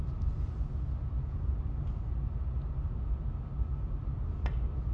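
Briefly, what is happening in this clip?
Steady low rumble of background noise in a snooker arena.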